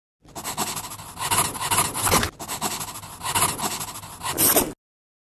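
Pen scratching on paper in two scribbled passes of about two seconds each, each ending in a sharper final stroke.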